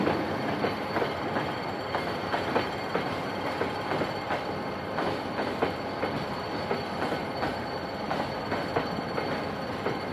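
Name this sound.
freight train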